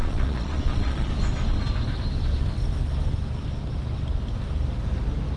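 A 10¼-inch gauge miniature steam locomotive running along its track, puffing in a regular beat over a steady low rumble.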